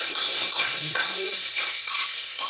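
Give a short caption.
Chopped tomatoes and masala sizzling in an open pressure cooker pot, with a metal spatula stirring and scraping against the pot's sides in quick repeated strokes.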